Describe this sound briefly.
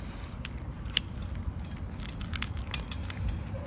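Stray cats chewing food.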